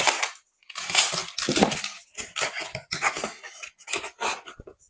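Cardboard box and packaging being handled: irregular rustling, scraping and crinkling noises in quick bursts, with brief pauses.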